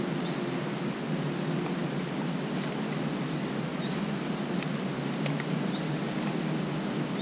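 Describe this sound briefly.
Wetland ambience.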